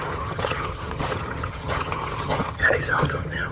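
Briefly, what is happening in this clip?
Footsteps walking a sandy dirt trail.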